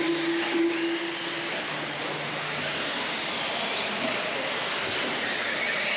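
Electric off-road RC cars running on a dirt track: a steady, loud haze of motor whine and tyre noise. A steady tone is held for the first couple of seconds and comes back briefly at the very end.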